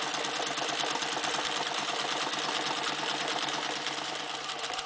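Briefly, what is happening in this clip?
Reads 1209 electric zigzag sewing machine running steadily at speed, stitching through four layers of sailcloth with a fast, even run of needle strokes.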